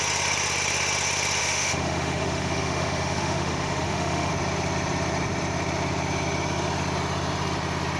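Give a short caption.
Exmark Turf Tracer walk-behind commercial mower's engine running steadily at idle.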